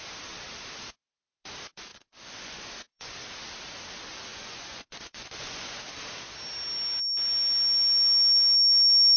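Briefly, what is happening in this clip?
Static-like hiss broken by sharp crackles and stuttering abrupt cutouts.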